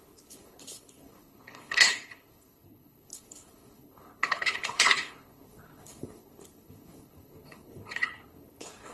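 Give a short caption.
Metal coins clinking and clattering as they are handled, in about eight separate bursts with short pauses between.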